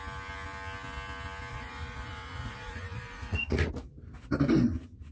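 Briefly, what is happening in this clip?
Electric beard clippers running at a steady buzzing hum as they cut through the beard.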